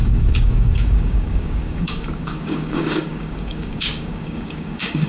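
A person eating a saucy seafood boil with her fingers, close to the microphone: chewing and wet mouth noises, with a few sharp smacks about one and a half, three and a half and four and a half seconds in. A low rumble at the start.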